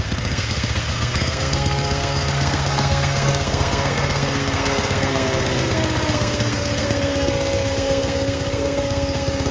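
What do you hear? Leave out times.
Aero 1000 single-cylinder, four-stroke, water-cooled, fuel-injected ultralight engine running steadily with its propeller turning, a dense run of firing pulses.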